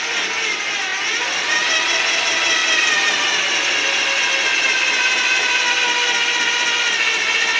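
Motor whine of a power tool spinning a wooden broom handle while a utility knife is held against it to cut a groove. The pitch rises a little about half a second in, then runs steady.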